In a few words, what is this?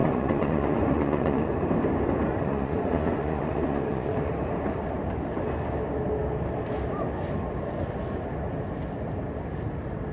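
train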